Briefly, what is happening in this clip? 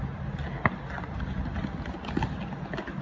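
A cardboard gift box being handled and opened by hand: a few light, irregular taps and clicks as the box is tipped and its flap is opened, over a steady low background hum.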